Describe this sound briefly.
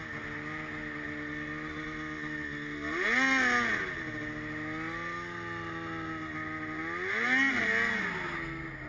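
Snowmobile engine running under way, its pitch rising and falling as the throttle is opened and eased off again in several surges.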